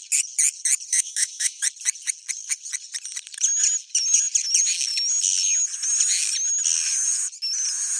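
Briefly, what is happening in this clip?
Swiftlet roosting-call lure recording ('suara inap').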